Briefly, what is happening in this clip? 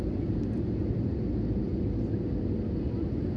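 Steady deep rush of jet engine and airflow noise inside an airliner cabin on its descent for landing, with a faint steady hum over it.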